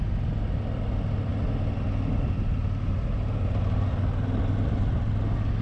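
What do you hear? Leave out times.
Motorcycle engine running at a steady cruise while riding, with wind rushing over the helmet-mounted microphone.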